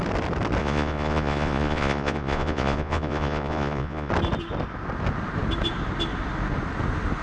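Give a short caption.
Ford Aspire's four-cylinder TDCi turbodiesel heard at the tailpipe of its partial free-flow exhaust while the car is driven.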